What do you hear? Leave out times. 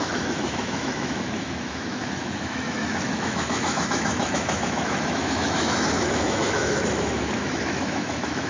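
Union Pacific freight train's cars rolling past: a steady rumble of steel wheels on rail with a clickety-clack over the rail joints, swelling and easing a little as the cars go by.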